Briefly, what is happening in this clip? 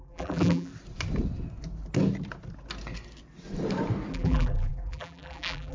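Metal tool chest drawers sliding open and shut, with tools clattering inside them as they are rummaged through: a run of knocks, clicks and rattles.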